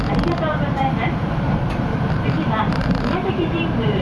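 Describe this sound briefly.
Steady running noise of a local passenger train heard from inside the car, with indistinct voices of other passengers talking over it.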